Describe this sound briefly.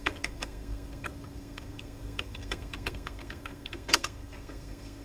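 Typing on a computer keyboard: a run of uneven key clicks.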